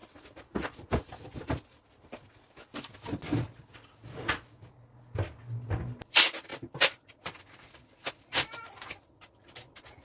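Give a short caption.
Wooden drawers being slid onto metal runners and pushed into a bathroom vanity cabinet: a string of irregular knocks and clicks.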